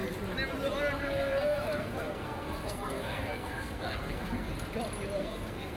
Bonn Square, Oxford, UK - square ambience
having a rest at Bonn Square, Oxford. quite some people had the same idea too. deep hum of a bus waiting nearby.
(Sony PCM D50, OKM2)
14 March 2014, 14:30